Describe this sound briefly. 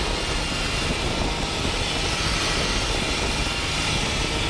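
Polaris Indy snowmobile engine running under way.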